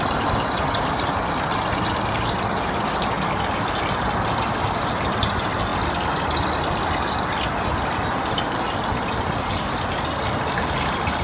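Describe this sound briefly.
Water pouring and trickling steadily into a koi pond, a constant splashing flow.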